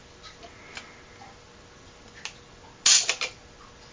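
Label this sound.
pistol hammer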